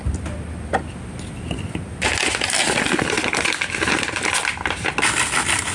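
A paper drink-mix packet being handled, then torn open and crinkled: a few faint clicks at first, then a dense crackling rustle that starts suddenly about two seconds in and keeps going.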